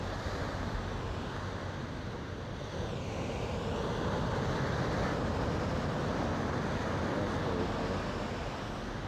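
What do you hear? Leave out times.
Ocean surf washing onto a sandy beach: a steady rushing noise that swells and eases as each small wave breaks and runs up the sand.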